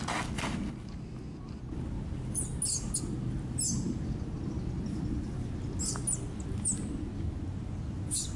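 Infant macaque giving short high-pitched squeaks, about eight of them spread over several seconds, some sliding down in pitch. A rustling noise comes first, in the opening second or so.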